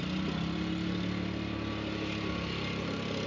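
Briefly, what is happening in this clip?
A motor vehicle engine running steadily.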